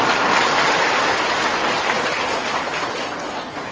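A large audience applauding, loudest at first and slowly dying away.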